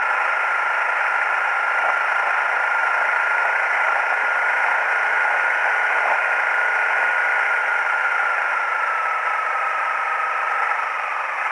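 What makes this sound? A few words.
motorcycle engine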